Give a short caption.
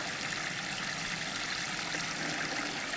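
Small stream of water trickling steadily over rock into a pool.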